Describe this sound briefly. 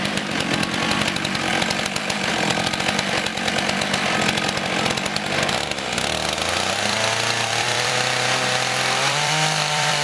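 Stihl 661 two-stroke chainsaw, on a 42-inch bar with a full-skip chain, ripping a black walnut log lengthwise on a chainsaw mill.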